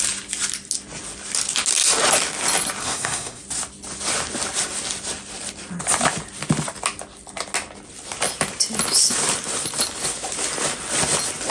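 Irregular rustling and crinkling of small packed items and bag fabric being handled and pushed into a travel bag's mesh compartment, with a sharp crackle about one and a half seconds in.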